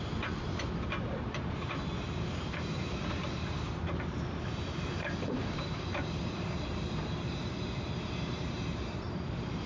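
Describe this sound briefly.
A jack being pumped up under the truck's front control arm to lift the wheel.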